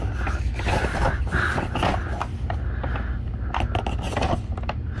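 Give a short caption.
A cardboard model-aircraft box with a plastic window being handled and turned over in the hands: irregular rubbing and scraping of the cardboard, with a few sharp clicks and taps.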